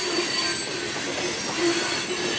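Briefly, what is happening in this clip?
Freight train rolling along, its steel wheels squealing against the rails over a steady rumble and clatter of the cars. The squeal and rumble keep on without a break.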